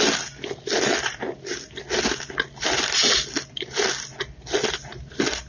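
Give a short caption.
Pringles Scorchin' BBQ potato crisp being bitten and chewed.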